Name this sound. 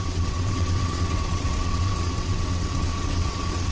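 truck engine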